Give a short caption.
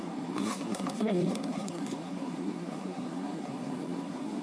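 A steady room hum, with a few faint clicks and slides as playing cards are handled and sorted on a table.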